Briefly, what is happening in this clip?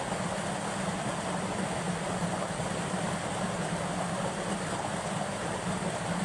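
Steady rush of river water pouring over a low ledge and flowing fast over a shallow bed, with no change.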